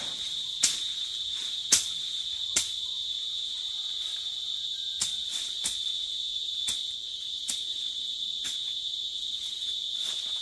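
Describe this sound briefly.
A steady, high insect drone. Sharp, irregular knocks sound over it.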